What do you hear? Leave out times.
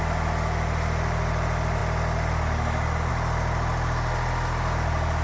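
Three-cylinder air-cooled Eicher diesel engine running a generator steadily under a water load test.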